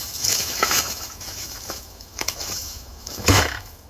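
A single sledgehammer strike, steel on steel, on the top of a threaded screw-type log-splitting wedge, driving its tip into a log, about three and a half seconds in, with a brief ring after it. A few faint knocks come before it.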